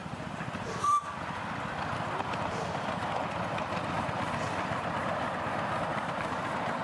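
Ride-on miniature steam locomotive hauling passenger cars past, a steady running and rumbling noise from the engine and wheels on the track that grows louder as it approaches. A brief loud high tone sounds about a second in.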